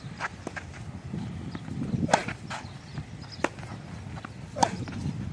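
Tennis rally on a hard court: sharp racket-on-ball hits and ball bounces trading back and forth. The two loudest hits come about two and a half seconds apart, each with a brief ring of the strings, with fainter far-side hits and bounces between them.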